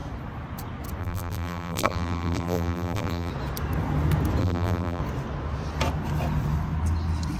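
Electric fuel pump running with a low, steady buzz to prime the fuel system. It comes in after a sharp click about one and a half seconds in, and a few more clicks sound over it.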